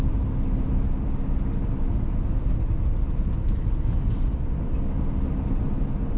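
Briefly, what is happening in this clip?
Car driving at steady road speed: a continuous low rumble of engine and tyres on asphalt, with the engine hum drifting slightly up and down.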